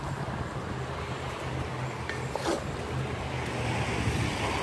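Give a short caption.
Wooden spatula stirring and scraping a mix of browned venison and chopped vegetables in a cast iron Dutch oven, faint and irregular.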